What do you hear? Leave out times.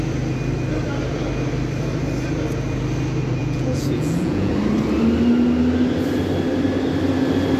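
Dennis Dart single-deck bus's diesel engine idling.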